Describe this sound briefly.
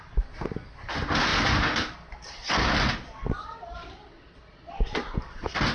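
Handling noise from a receiver box being moved on a workbench.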